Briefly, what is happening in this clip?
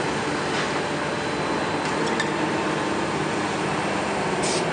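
Kiesel KMC 600 demolition excavator's six-cylinder Isuzu diesel running steadily under work, with scattered knocks and clatter of concrete and brick debris as the boom tears at the building.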